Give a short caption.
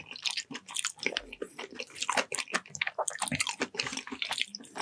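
Close-miked wet chewing and biting of soft, gelatinous braised ox feet, with dense, irregular sticky smacks and clicks throughout.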